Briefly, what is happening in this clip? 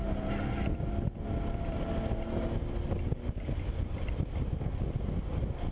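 Cabin sound of a 2013 Hyundai Genesis Coupe 3.8 R-spec's 3.8-litre V6 being driven hard on a race track, under heavy road and tyre rumble.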